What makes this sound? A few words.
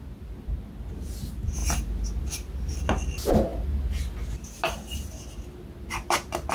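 carving knife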